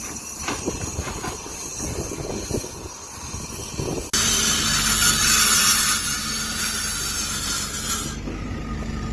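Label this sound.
excavator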